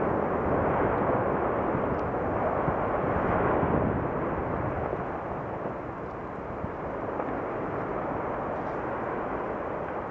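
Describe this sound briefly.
Explosive volcanic eruption blasting out ash and lava bombs, heard as a continuous rushing roar. It swells and eases several times.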